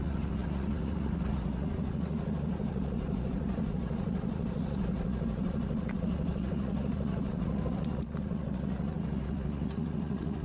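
A fishing boat's engine running steadily, with a constant low hum and a brief dip in level near the end.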